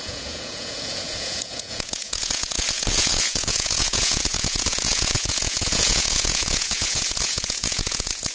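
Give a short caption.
TNT Fireworks Strawberry Fruit Bowl mini fountain hissing as it sprays sparks.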